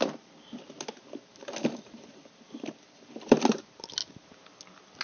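Small hard tools and parts clicking and clattering as they are picked up and handled on a workbench: irregular knocks and taps, the loudest cluster about three and a half seconds in.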